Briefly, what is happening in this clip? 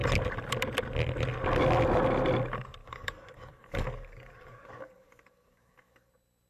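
Mountain bike riding fast down a dirt trail, heard from a camera on the bike or rider: wind rushing over the microphone, tyre rumble and the bike rattling over bumps.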